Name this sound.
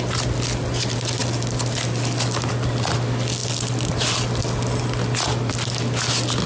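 slime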